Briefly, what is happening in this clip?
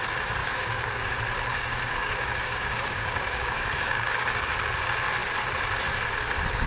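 Home-made ride-on model steam locomotive running along its track, heard from a camera riding on the train: a steady rumble with a continuous hiss over it.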